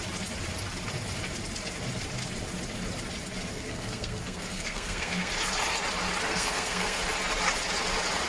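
Beef and pepper stir-fry sizzling in a frying pan. About five seconds in, spoonfuls of liquid go into the hot pan and the sizzle grows louder.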